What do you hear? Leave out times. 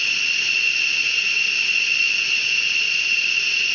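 F-15E Strike Eagle jet engines running at low power on the flight line as the jet taxis, a steady high whine with a rushing noise beneath.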